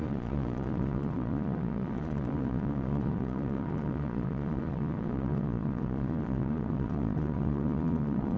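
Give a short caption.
Car driving at a steady cruising speed: an even drone of engine and tyres on the road, with a faint steady whine above it.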